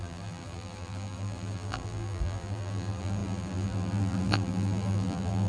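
A steady, low engine drone from an unseen motor grows gradually louder, with a couple of faint clicks.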